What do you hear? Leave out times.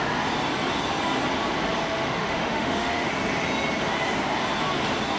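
A steady, even rushing noise with faint voices underneath it.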